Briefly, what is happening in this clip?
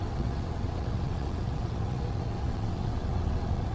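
Cabin drone of a light single-engine propeller airplane's piston engine and propeller, mixed with airflow noise, on final approach.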